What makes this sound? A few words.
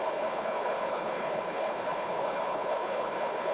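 airbrush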